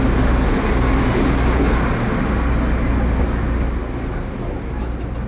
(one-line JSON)
{"title": "No., Shífēn St, Pingxi District, New Taipei City - Town streets", "date": "2012-11-13 15:23:00", "latitude": "25.04", "longitude": "121.78", "altitude": "180", "timezone": "Asia/Taipei"}